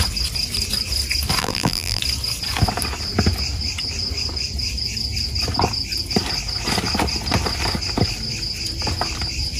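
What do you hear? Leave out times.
Crickets chirping in a steady high pulsing trill, with scattered sharp clicks and knocks from hands working chicken pieces in a plastic basin and a knife peeling ginger.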